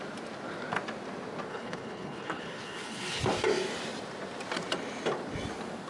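Steady rain hiss with scattered sharp ticks of drops striking a nearby surface, and a louder double knock about three and a half seconds in.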